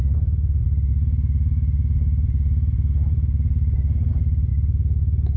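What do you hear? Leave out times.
Honda ST1300's V4 engine running as the motorcycle is ridden slowly, heard from the rider's seat.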